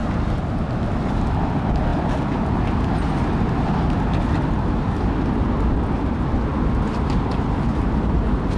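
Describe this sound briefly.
Steady outdoor street noise: traffic on the surrounding roads, heard as a continuous low hum.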